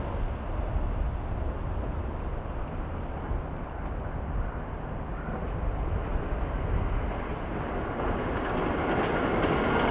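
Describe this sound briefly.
DD51 diesel-hydraulic locomotive's engines running as it hauls oil tank wagons slowly toward the listener.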